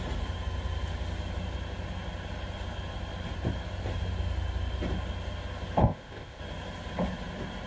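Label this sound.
car suspension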